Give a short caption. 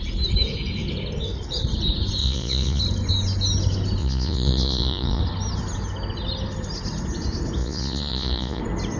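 Small birds chirping and singing continuously over a low background rumble.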